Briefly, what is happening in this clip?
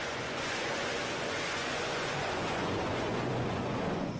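F/A-18 twin jet engines whining at idle.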